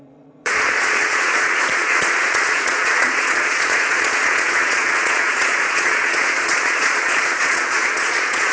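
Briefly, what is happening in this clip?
Audience applauding.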